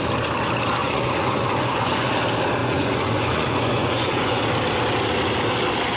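Several Antonov An-2 biplanes passing low and slow overhead in formation. Their nine-cylinder radial piston engines and propellers make a steady, even drone.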